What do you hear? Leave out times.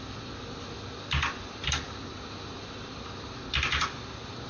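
Computer keyboard keys pressed one at a time with pauses between them, some in quick groups of two or three, while setting the clock in the BIOS date and time menu.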